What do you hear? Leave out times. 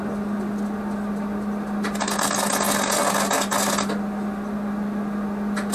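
Welding arc crackling in short bursts as tack welds are laid on the housing's thin sheet metal.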